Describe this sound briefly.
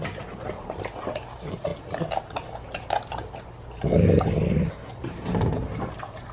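Pitbull-mix dog chewing and licking raw pork skin: a steady run of wet smacking, slurping and tearing clicks, with a few louder bursts.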